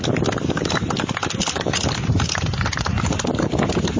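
A group of people clapping their hands, many overlapping claps throughout.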